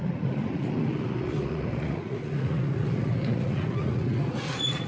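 Steady low rumble and hum of a vehicle on the move.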